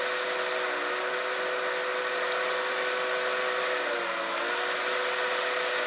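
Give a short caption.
Tigercat LH855D harvester's diesel engine and hydraulics running steadily with a tonal whine.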